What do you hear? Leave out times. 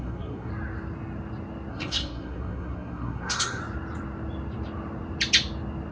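Eurasian tree sparrows chirping.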